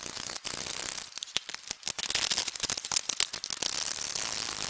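Hydraulic bottle jack on a shop press being pumped by its long handle bar, with quick metallic clicking and rattling, as the press bears down to break a garden tractor tire's bead.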